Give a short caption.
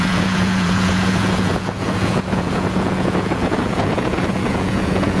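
RED V12 twin-turbo diesel aero engine of an Air Tractor AT-301 crop duster.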